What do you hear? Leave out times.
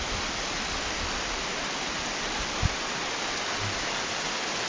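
Steady rushing of hot-spring runoff and creek water flowing over rocks.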